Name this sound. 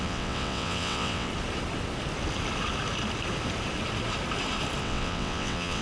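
sea waves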